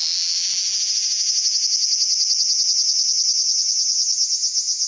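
Ryukyu large brown cicada (Graptopsaltria bimaculata) singing: a continuous high-pitched buzzing that takes on a fast, even pulsing about a second in, the pulsing fading near the end.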